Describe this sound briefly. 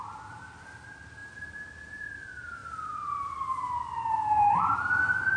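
A siren wailing: its pitch slides slowly down.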